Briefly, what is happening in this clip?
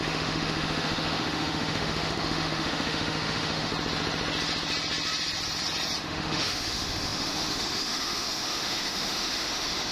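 A single-cylinder diesel engine running steadily, driving a large circular saw blade ripping coconut wood into boards.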